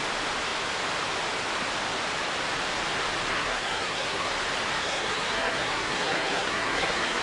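Steady rushing of a mountain waterfall cascading down rock.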